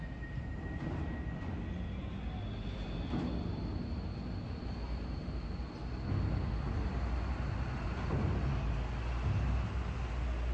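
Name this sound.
truck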